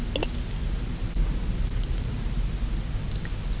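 Near-quiet pause holding a few faint, scattered clicks over a low steady hum.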